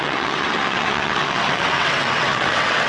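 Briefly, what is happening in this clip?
Road traffic passing.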